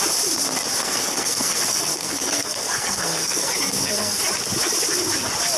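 A dense flock of feral pigeons and mallard ducks jostling for food: wings flapping and fluttering, with scattered bird calls over a steady high hiss.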